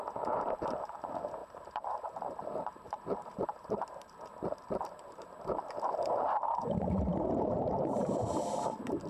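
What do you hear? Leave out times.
Underwater recording.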